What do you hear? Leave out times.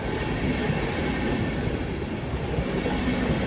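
Passenger coaches of a departing train rolling past at close range, with steady wheel-on-rail noise as they pick up speed.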